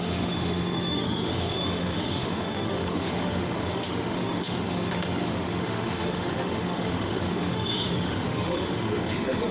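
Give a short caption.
Steady roar of frying on a large iron tawa, with a constant low hum underneath and a few light clicks of a metal spatula against the griddle.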